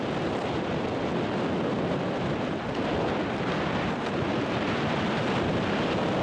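Steady rush of wind buffeting the camera's microphone as a tandem skydiving pair glides under an open parachute close to landing.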